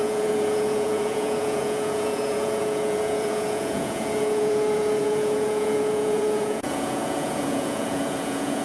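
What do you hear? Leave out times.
Hyundai Wia KBN-135 CNC horizontal boring and milling machine running, its spindle turning at about 2,000 rpm.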